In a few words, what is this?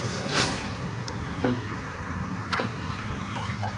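trolling motor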